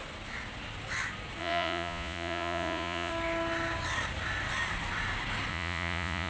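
WAP-7 electric locomotive's horn: a short toot about one and a half seconds in, then a steady blast of about a second and a half, over the low rumble of the approaching train.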